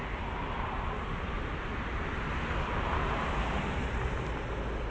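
Steady outdoor background rumble and hiss, with no distinct event.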